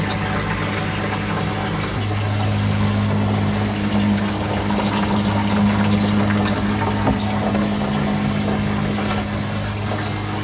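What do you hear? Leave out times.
Water running and trickling through a recirculating deep water culture hydroponic system, over a steady low electric hum.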